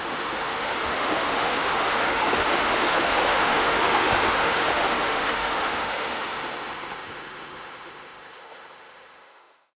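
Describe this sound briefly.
Water splashing from a pool waterfall.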